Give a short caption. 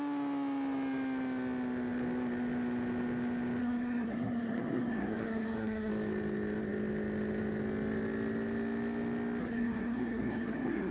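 Sport motorcycle engine running at speed, heard from on the bike with wind rushing past.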